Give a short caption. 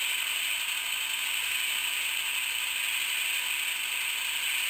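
Electric car jack's motor and gearbox whining as it drives the jack up under a standing person's weight. It starts in a few short on-off bursts.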